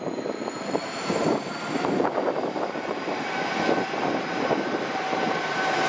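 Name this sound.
freight train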